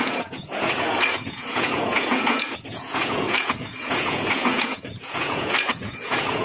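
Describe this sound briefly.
Automatic mask welding machine with feeder and stacking conveyor running.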